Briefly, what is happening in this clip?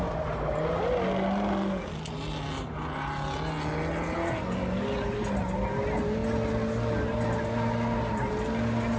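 Drift car's engine held at high revs, its pitch wavering up and down as the throttle is worked, with tyres squealing.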